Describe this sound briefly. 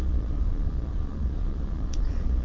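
Steady low rumble of a car heard from inside the cabin while it waits at a red light, its engine idling.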